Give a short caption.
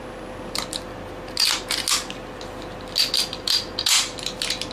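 1911 pistol being functions-checked by hand after reassembly.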